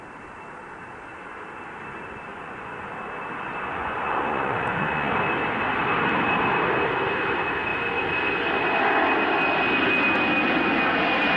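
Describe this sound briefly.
Boeing 767-300 twin-engine jet climbing out overhead just after takeoff, its turbofans at climb power.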